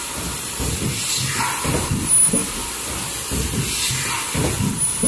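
Automatic foldable mask production line running, its mechanisms clattering in a repeating cycle that swells about every three seconds.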